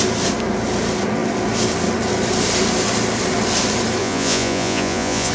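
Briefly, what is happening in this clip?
Large plastic-wrapped bales being handled and loaded, with plastic crinkling and rustling and a few sharp knocks, over a steady mechanical hum.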